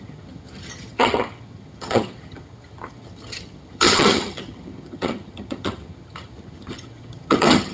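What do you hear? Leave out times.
Metal automatic-transmission parts clinking and clattering as they are seated in the case and handled on a steel workbench: about half a dozen separate sharp knocks and short rattles.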